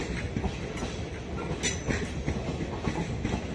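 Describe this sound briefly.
Indian Railways passenger train's coaches rolling past: a steady rumble of wheels on rail, broken by a few sharp clanks of wheels over rail joints.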